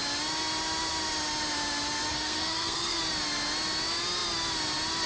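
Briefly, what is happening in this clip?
FPV quadcopter's brushless motors and propellers whining at a steady throttle, the pitch holding nearly level with small wavers as it skims low.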